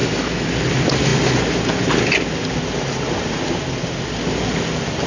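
Jeep Wrangler TJ Rubicon's 4.0-litre straight-six running at low revs as it crawls over rocks, under a steady rush of wind on the microphone. Two short clicks, about a half and two seconds in.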